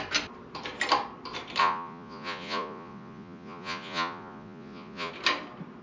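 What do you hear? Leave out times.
Hand-pumped hydraulic shop press working: a rapid run of clicks from the pump handle as pressure builds on a Toyota rear axle shaft held in the press jig.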